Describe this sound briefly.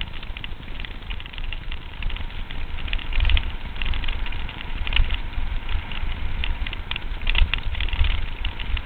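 Mountain bike clattering over a rough dirt trail, heard from a camera riding on the bike or rider: a constant rattle of small clicks and knocks over a low rumble.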